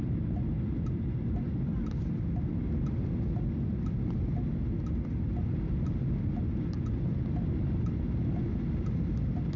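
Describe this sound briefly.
Steady, loud cabin rumble inside a Boeing 737-800 on final approach with flaps extended: the sound of its CFM56 engines and the airflow over the fuselage, heard near the wing.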